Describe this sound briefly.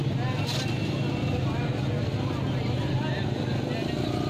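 Street traffic: a steady engine drone from passing motorcycles and cars.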